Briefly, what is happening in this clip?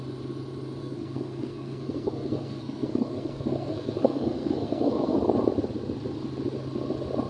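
A vehicle's steady low hum while driving along a road, under an uneven rumble of wind buffeting the microphone.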